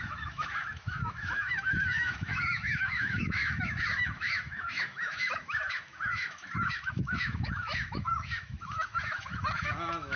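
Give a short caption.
Young domestic geese honking in a rapid, continuous run of short calls, with low thuds underneath.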